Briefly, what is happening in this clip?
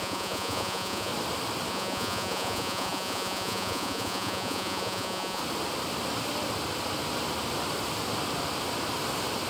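Loud, steady rush of water from a surf-simulator sheet wave: pumped water shooting in a thin, fast sheet up a sloped ride surface, unchanging throughout.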